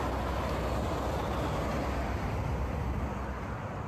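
Cars passing on a road below, a steady rush of tyre and engine noise with a low rumble that slowly fades as they drive away.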